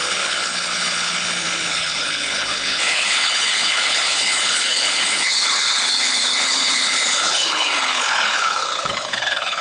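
Handheld electric circular saw ripping a 200 mm wooden board lengthwise along a rip guide, with a steady, dense cutting noise. Near the end the motor note falls and the sound dies away as the saw is released.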